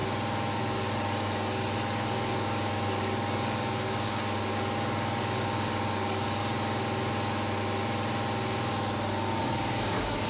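1995 Haas VF-3 CNC mill's spindle running as an end mill cuts a metal part under coolant spray: a steady machine whine of several tones over a hiss. The pitch shifts slightly about nine and a half seconds in.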